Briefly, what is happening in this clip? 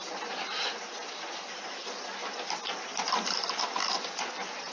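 Computer keyboard and mouse being clicked, faint: a couple of isolated taps.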